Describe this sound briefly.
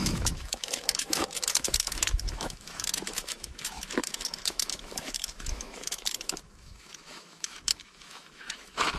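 Steel chain and via ferrata carabiners clinking and rattling in quick, uneven clicks as a climber pulls up a fixed chain on rock, with a few low bumps.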